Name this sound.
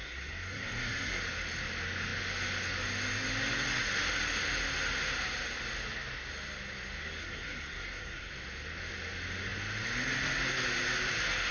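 snowmobile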